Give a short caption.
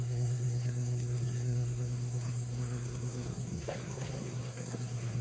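A steady low motor hum that slowly swells and fades, over a steady chirring of insects. A few short splashes of channel catfish feeding at the pond surface break through now and then.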